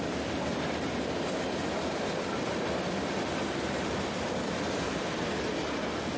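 BNSF coal train's coal cars rolling past at speed: a steady noise of steel wheels on rail.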